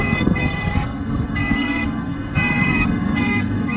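An alarm-like pitched tone beeping in uneven short and longer pulses, over a steady low rumble.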